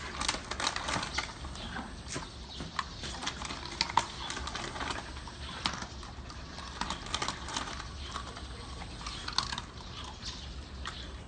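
Dogs being hand-fed treats and chewing them: scattered, irregular small clicks and crunches.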